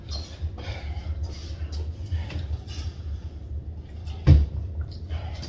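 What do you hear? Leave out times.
Heavy, rapid breathing of a man exerting himself through burpees.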